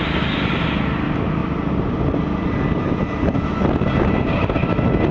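Wind rushing over the microphone and road noise from a moving scooter, a steady loud rumble with irregular buffeting.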